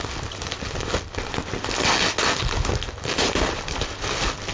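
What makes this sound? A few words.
bubble wrap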